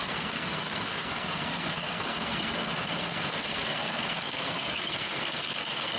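Roller coaster lift-hill chain and drive running: a steady mechanical hum with a fast, continuous rattle of clicks.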